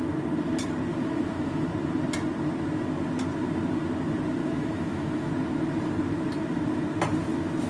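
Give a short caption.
Metal spatula scraping and knocking against a wok while stir-frying rice vermicelli, in scattered strokes, over a steady low mechanical hum.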